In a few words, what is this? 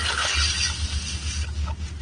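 paper wrapper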